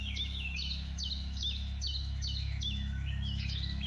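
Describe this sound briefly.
Birds chirping.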